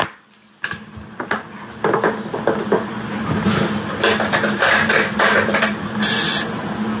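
Scattered knocks, taps and clatter of things being handled on a bathroom counter, over a steady low hum. A brief hiss comes about five and a half seconds in.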